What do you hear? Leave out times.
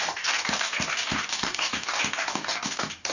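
Hand clapping: a few separate claps.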